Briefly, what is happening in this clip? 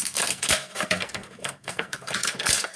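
Thin clear plastic bag crinkling as hands work it open to get at an action figure's parts: a dense, irregular run of sharp crackles.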